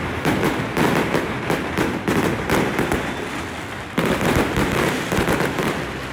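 Aerial fireworks going off overhead: rapid volleys of sharp cracks and bangs, easing off a little after three seconds before a fresh volley about four seconds in.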